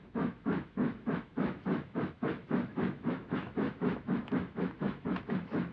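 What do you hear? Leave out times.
A steam train pulling away.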